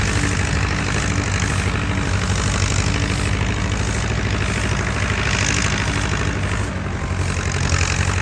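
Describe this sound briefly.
Diesel engine of farm machinery running steadily at a low pace.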